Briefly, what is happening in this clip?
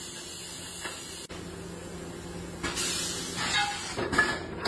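Tyre retreading mould press venting with a loud, steady hiss.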